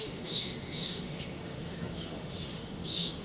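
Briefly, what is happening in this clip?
A bird chirping in repeated short runs of about five quick high notes, with pauses between runs, over a steady low background hum.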